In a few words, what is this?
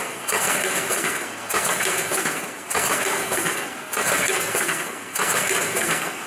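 mask machine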